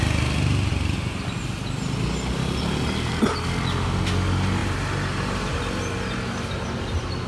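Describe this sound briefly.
Street ambience: a steady low rumble of passing and idling vehicle engines.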